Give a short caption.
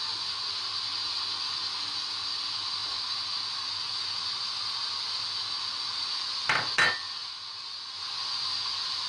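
A steady hiss.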